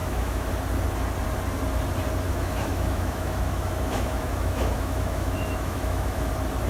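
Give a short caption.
Interior ride noise of a moving train coach hauled by a PNR INKA CC300 diesel-hydraulic locomotive.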